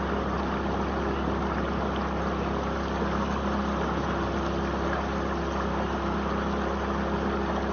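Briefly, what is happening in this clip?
A small marsh boat under way: a steady motor hum with water rushing and swishing along the hull.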